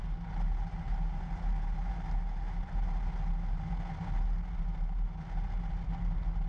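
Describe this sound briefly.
2013 Toyota FJ Cruiser driving on a snow-covered road: a steady, loud rumble of engine, tyres and passing air, picked up by a camera mounted on the outside of the body.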